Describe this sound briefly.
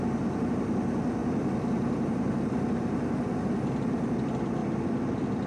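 The Cummins ISM diesel engine of an MCI D4500CL coach running steadily at highway speed, with road noise, heard from inside the coach.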